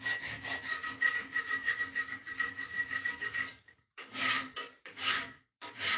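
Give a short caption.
A steel knife blank in a bench vise being worked by hand. It opens with rapid hand sawing that makes the metal ring.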